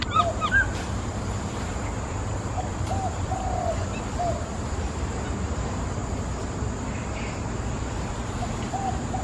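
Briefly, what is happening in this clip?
An animal calling.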